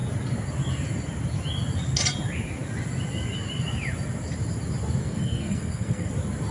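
Garden ambience: a steady high-pitched insect drone with a few short bird calls. One sharp knock about two seconds in, as the steel machete blade is laid down on the wooden bench.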